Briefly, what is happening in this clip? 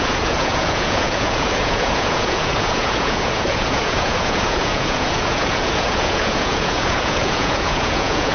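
Steady rushing noise, even from low to high.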